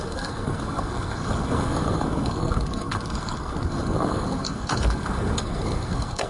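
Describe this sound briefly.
Water splashing and sloshing at a boat's side as a hooked striped bass thrashes at the surface, under a steady rumble of wind and boat noise.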